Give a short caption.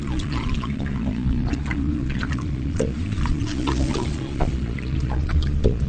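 A boat's motor humming faintly with a wavering pitch over a steady low rumble, with water lapping and ticking against the boat's hull.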